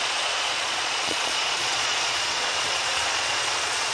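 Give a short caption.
Boeing 747-400's four Rolls-Royce RB211 turbofans running at low power as the airliner taxis after landing.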